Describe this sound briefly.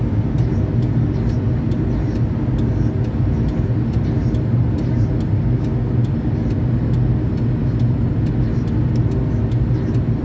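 Liebherr 1090-4 mobile crane driving at highway speed: its engine drones steadily under road and tyre noise, heard from inside the cab.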